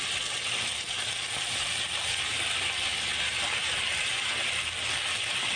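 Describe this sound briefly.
Diced raw chicken breast sizzling in very hot oil in an aluminium pan, a steady frying hiss that starts suddenly as the chicken goes in.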